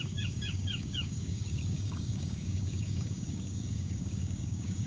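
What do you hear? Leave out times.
Rural pond-side ambience.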